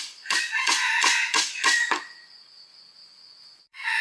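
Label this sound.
chopping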